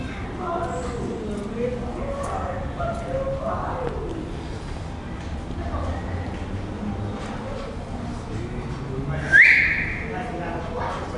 Porto, Rua de Santana - street ambience